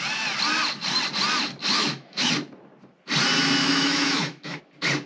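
Cordless drill/driver driving screws through a swivel caster's steel mounting plate into the base of a guitar speaker cabinet. The trigger is pulsed in short bursts, with the motor speed rising and falling. Then comes one steady run of about a second, and a few more short bursts near the end.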